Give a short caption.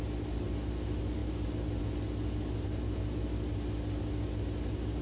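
Steady low rumble with a constant hum on top, unchanging throughout.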